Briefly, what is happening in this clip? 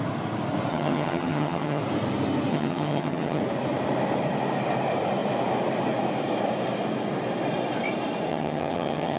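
Diesel freight locomotive passing close by.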